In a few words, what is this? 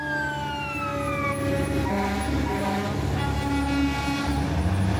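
siren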